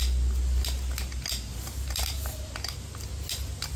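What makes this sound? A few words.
screwdriver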